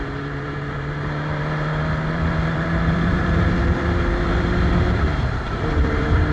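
Motorcycle engine running under way, its pitch rising slowly as it accelerates, then dropping sharply about five seconds in before holding steady.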